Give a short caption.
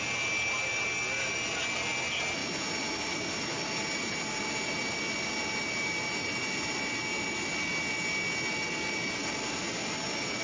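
Aircraft cabin noise.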